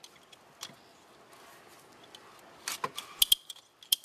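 Ratcheting PVC pipe cutter closing on the spa's plumbing pipe: a quiet stretch, then a few sharp clicks of the ratchet from about three seconds in.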